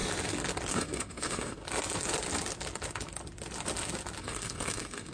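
Plastic packaging crinkling and rustling as it is handled and picked open by hand, with one sharp snap about a second in.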